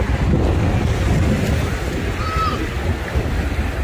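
Wind buffeting the microphone over the steady wash of small sea waves on the shore.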